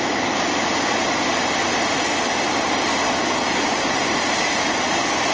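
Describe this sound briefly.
Cessna 172's piston engine and propeller running steadily in flight, heard loud from inside the cockpit.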